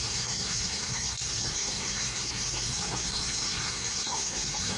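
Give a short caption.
Steady hiss with scattered faint clicks and ticks of a small precision screwdriver and hands working on a DSLR camera body.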